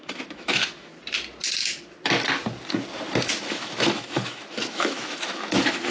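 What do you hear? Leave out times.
Cardboard product box being opened by hand: a few separate scrapes and rustles of the cardboard.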